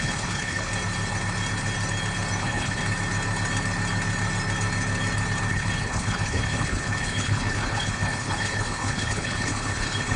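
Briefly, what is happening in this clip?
ThyssenKrupp MS-10 vibratory pile hammer running steadily as it drives a steel pipe pile: a constant low drone with a fast pulsing beat and a steady high whine.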